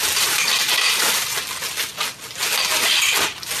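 Plastic wrapping crinkling as plastic-sleeved metal wardrobe poles are handled and unwrapped, with a few light clicks of the poles.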